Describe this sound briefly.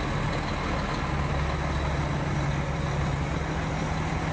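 Mack semi-tractor's diesel engine running steadily as the truck pulls a loaded lowboy trailer slowly past, with a low engine note throughout.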